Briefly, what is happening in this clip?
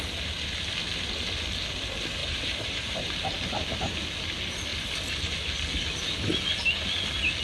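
Outdoor pond-side ambience: a steady low wind rumble on the microphone under a faint hiss.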